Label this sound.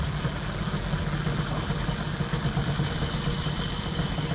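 boat motor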